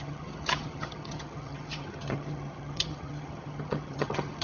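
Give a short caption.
Scattered small clicks and taps of fingers handling and pressing together small wooden model parts on a cutting mat, over a low steady hum.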